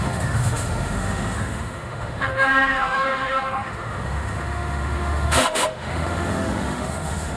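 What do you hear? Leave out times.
Scania trucks pulling away one after another, their diesel engines rising in pitch as they accelerate.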